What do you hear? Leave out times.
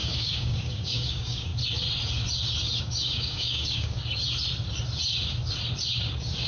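Wild birds chirping and singing repeatedly in quick succession, over a steady low hum.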